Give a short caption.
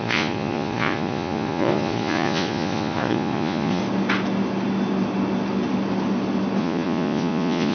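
Meat bandsaw cutting through a beef rib section's bones.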